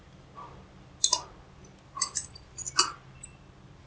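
Sheet-metal clamp of a small step-down transformer being worked loose by hand: a scatter of short, sharp metallic clicks, the loudest about a second in and about three seconds in.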